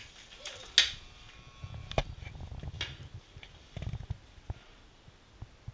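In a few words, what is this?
hockey puck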